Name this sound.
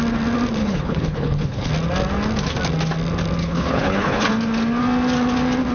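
rally car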